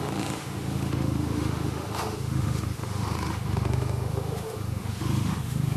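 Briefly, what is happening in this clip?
Kitten purring steadily and close up while it grooms, with soft wet licking sounds from washing its paw over the purr.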